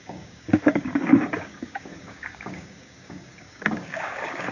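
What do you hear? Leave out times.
Irregular clunks and knocks of a plastic mug against a plastic bucket, with water sloshing, as water is scooped up for watering seedlings.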